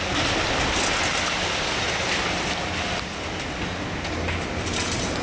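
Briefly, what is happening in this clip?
Liebherr demolition excavators' diesel engines running steadily, with scattered sharp cracks and knocks of concrete being crushed and broken by their hydraulic jaws.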